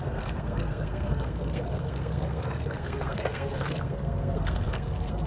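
A metal chain clinking and rattling as it is gathered up by hand, in short bursts of clicks, over a steady rush of flowing river water.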